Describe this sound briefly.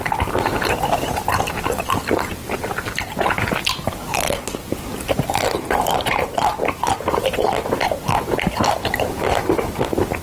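Close-miked biting and chewing of frozen Okdongja milk caramel ice cream bars: an irregular, continuous run of crisp bite and crunch sounds as chunks of the hard ice cream are bitten off and chewed.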